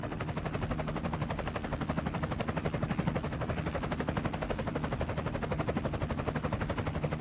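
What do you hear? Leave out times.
Helicopter running steadily: a rapid chop from the rotor blades over a low, even drone, with a faint high whine.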